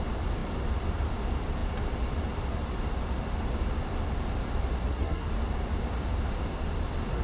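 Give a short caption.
Steady in-flight cockpit noise of an aircraft: a constant low drone of engines and airflow with a thin, steady high whine above it.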